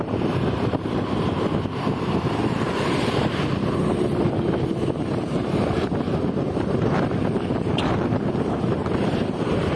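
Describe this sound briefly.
Steady road and traffic noise with wind on the microphone.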